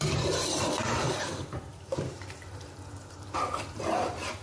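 A spoon stirring and scraping beef and yogurt masala around a cooking pot, with a sharp knock of the spoon against the pot about a second in and a few lighter scrapes near the end.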